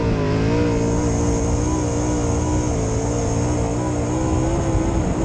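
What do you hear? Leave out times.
A dirt-track modified's V8 engine heard from inside the cockpit, running hard down the straights.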